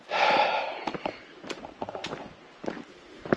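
Footsteps walking on a trail covered with dry fallen leaves, a series of short crunching steps about half a second apart. A loud breathy exhale comes about half a second in and is the loudest sound.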